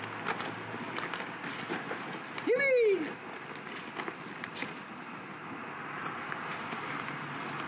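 Alcohol-soaked scrap wood in an oil drum catching fire from a handheld flame, with scattered small clicks over a steady hiss. About two and a half seconds in, as it flares, a man gives one short exclamation that rises and then falls in pitch, the loudest sound here.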